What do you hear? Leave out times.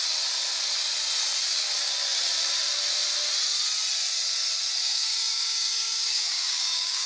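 INTERTOOL DT 2204 electric chainsaw running steadily while cutting through a log, its motor pitch wavering up and down as the chain works through the wood.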